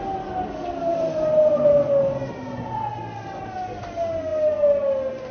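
Tokyu 9000 series train's GTO VVVF inverter whining as the train slows. The whine falls in pitch twice, jumping back up about halfway through, over a low running rumble.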